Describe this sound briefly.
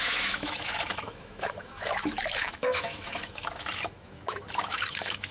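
Ladlefuls of water poured over a freshly tinned frying pan and splashing into a bucket below, cooling and rinsing the hot pan.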